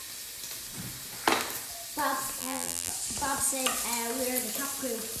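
Bacon lardons with freshly added onion and garlic sizzling in their own fat in a frying pan, with a utensil stirring through them and one knock about a second in. A voice talks in the background from about one and a half seconds in.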